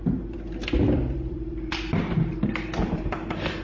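Refrigerator door water dispenser running: a steady hum starting about half a second in, with a few knocks and clicks from the glass and the dispenser.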